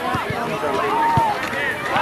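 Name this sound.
voices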